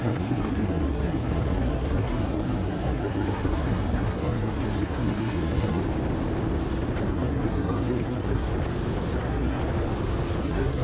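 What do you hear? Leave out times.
Snowmobile engine running under way.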